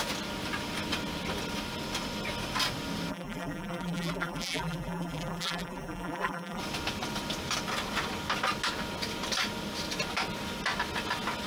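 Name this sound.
plywood handling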